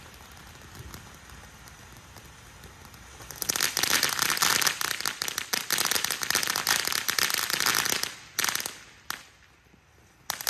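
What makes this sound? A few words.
fireworks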